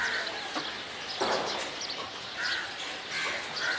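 Birds calling: several short calls at irregular intervals, with faint chirps higher up. A brief rush of noise about one and a half seconds in.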